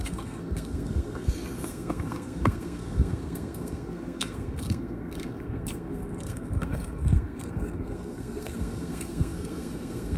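A person chewing rice and goat curry, with wet mouth sounds and scattered small clicks.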